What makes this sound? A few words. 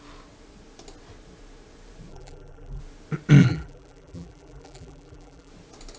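throat clearing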